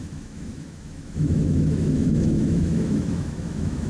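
Thunder rumbling low, swelling suddenly about a second in and then slowly dying away.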